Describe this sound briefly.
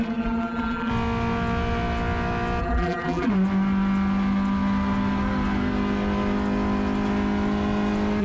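Honda Brio race car's engine running hard at steady revs.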